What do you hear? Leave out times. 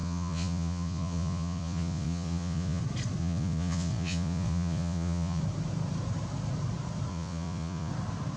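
Steady low outdoor rumble, like distant road traffic.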